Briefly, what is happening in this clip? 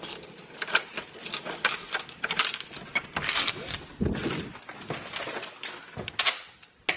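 Keys jangling and a door's lever handle and latch worked as a door is opened, among close rustling and knocks of things being handled.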